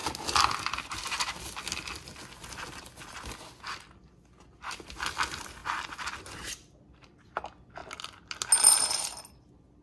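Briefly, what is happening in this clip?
Dry dog kibble rattling and pouring in plastic zip-top bags, a dense clatter of small hard pellets with plastic crinkling, in two long stretches.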